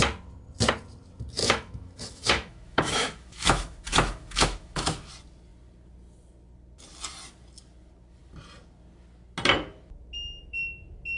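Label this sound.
knife chopping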